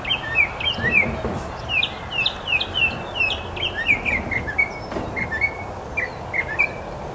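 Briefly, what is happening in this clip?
Northern mockingbird singing.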